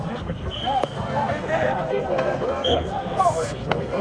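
Many voices talking over one another, a group's chatter with no single clear speaker, with a few sharp clicks near the end.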